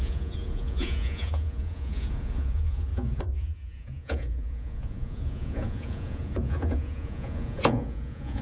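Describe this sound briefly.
Hand tools working on a coolant filter head's metal fittings: irregular metallic clicks and clinks of an open-end wrench and a ratchet, over a steady low rumble.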